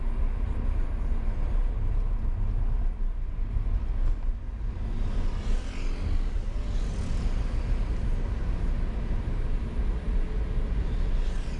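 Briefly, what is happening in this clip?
Car driving along a city avenue: steady low road and engine rumble.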